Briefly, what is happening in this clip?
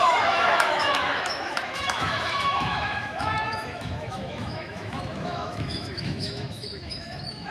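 Basketball dribbled on a hardwood gym floor during a game, amid indistinct shouting from players and spectators, echoing in a large gym.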